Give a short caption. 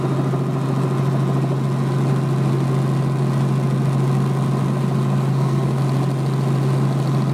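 Robinson R44 Raven helicopter in flight, heard from inside the cabin: a loud, steady drone of rotor and piston engine with a strong low hum.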